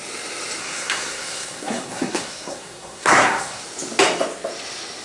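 A few light metal clicks and knocks as a banjo bolt and wrench are handled at a motorcycle's hydraulic clutch master cylinder, over a rag. The sharpest knock comes about three seconds in.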